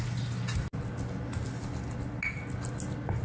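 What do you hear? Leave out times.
Stone pestle (ulekan) grinding and knocking against a stone mortar (cobek), crushing raw chilli sambal.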